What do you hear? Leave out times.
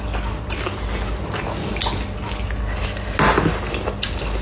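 A person eating with her fingers close to the microphone: soft chewing and many small wet mouth clicks and smacks scattered through.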